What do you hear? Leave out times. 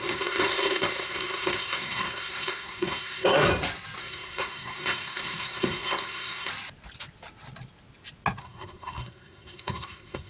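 Eggplant slices sizzling and spitting in hot sunflower oil in a frying pan.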